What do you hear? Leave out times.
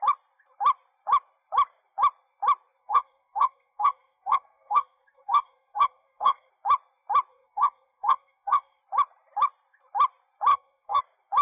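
White-breasted waterhen calling.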